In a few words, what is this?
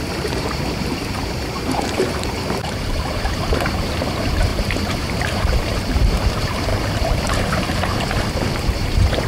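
sea water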